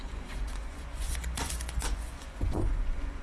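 Tarot cards being handled: a few sharp clicks and taps as a card is drawn from the deck, then a short swish near the end as the card is laid down on the table.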